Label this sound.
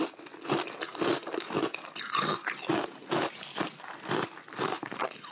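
ice eating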